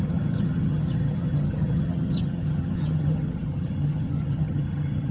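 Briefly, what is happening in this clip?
Kubota M6040SU tractor's four-cylinder diesel engine running steadily as the tractor drives.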